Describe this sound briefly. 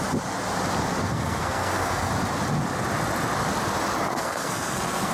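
Vintage AEC Regal IV RF single-deck bus's diesel engine accelerating past.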